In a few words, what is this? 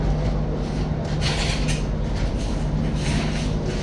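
rustling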